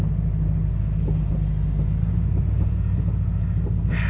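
Steady low rumble of a Ford Bronco's engine and tyres on a wet road, heard inside the cabin as it moves slowly in traffic.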